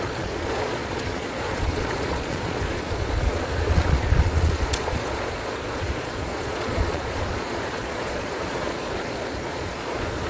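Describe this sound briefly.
Rain-swollen stream water rushing steadily.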